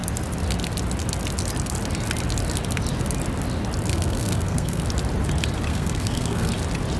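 Snowmelt water dripping and trickling from a downspout onto wet ground: many irregular, sharp drips over a low, steady rumble.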